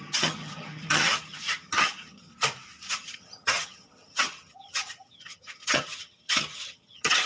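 A steel hoe blade scraping and chopping into a heap of wet cement-and-gravel mortar on a concrete floor, turning the mix after water has been added. The strokes come one after another, irregularly, about one or two a second.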